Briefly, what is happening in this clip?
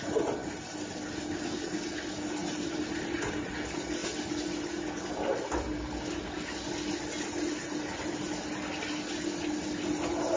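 GZP4080 CNC plate drilling machine cutting a plate under coolant spray: a steady spindle hum with a continuous coolant hiss.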